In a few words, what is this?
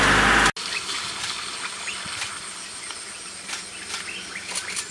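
vehicle engine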